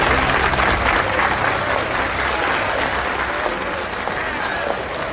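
A large crowd applauding, the clapping gradually dying away.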